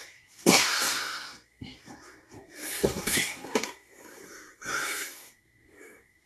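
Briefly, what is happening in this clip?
Hard, wheezy breathing and loud exhalations from two people wrestling, with scuffling and body contact.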